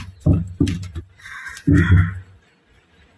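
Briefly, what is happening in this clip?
A tarot deck being shuffled by hand: cards rustling and sliding against each other in short bursts.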